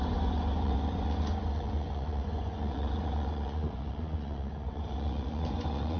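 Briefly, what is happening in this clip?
Caterpillar 3406B straight-six turbo diesel of a Foden lorry pulling hard under load uphill, heard from outside the cab window beside the exhaust stack.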